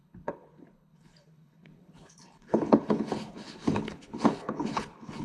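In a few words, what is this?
liquid pouring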